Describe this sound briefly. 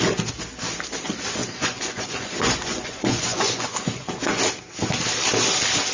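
Cardboard shipping box being torn open by hand: tape and flaps ripping.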